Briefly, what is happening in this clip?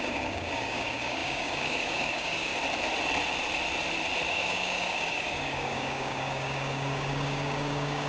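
Small countertop blender's motor running continuously, pureeing red chillies, ginger, garlic and hot stock into a smooth chilli paste.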